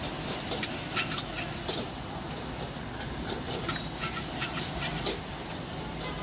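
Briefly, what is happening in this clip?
Metal ladle clanking and scraping against a wok as rice is stir-fried, in short irregular strikes over a steady rushing background.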